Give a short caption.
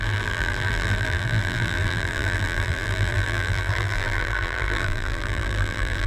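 Racing kart's engine running hard at race pace, heard from a camera mounted on the kart.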